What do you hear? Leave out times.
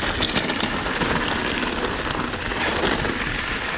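Specialized Stumpjumper mountain bike ridden fast over a rocky, loose trail.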